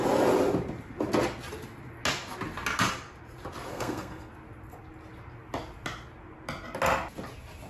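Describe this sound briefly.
Scattered light clicks and knocks of a belt with a metal buckle and a pair of scissors being handled and set down on a tabletop.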